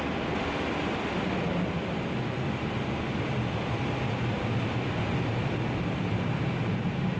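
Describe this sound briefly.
Bombardier DHC8-Q400 turboprop noise.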